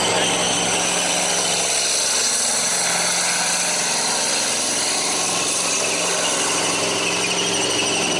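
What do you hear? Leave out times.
K1A1 main battle tank on the move: a steady diesel engine drone under the high whine, squeal and clatter of its tracks as it drives and turns.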